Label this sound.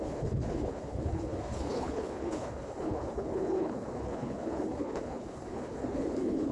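pigeon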